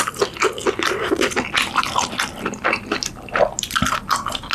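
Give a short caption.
Close-miked eating.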